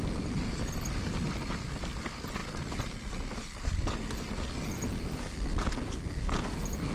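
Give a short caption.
A 2021 Giant Reign Advanced Pro 29 mountain bike rolling down a dirt singletrack, heard up close from a chest-mounted camera: a steady rush of tyres on dirt with frequent small knocks and rattles from the bike over roots and rocks.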